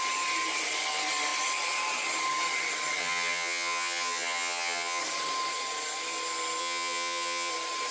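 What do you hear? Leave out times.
Lupe Pure cordless stick vacuum running steadily as it is pushed over carpet, a rush of air under a steady high whine.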